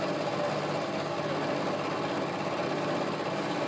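Vertical milling machine running with a steady hum and a few held tones, its end mill taking a light half-millimetre peripheral cut along the side of a metal workpiece clamped in a vise as the table is fed slowly across.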